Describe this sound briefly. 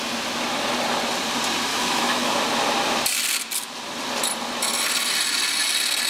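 Scratch-built belt sander running.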